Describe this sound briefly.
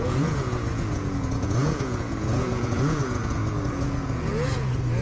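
Snowmobile engine running through deep powder.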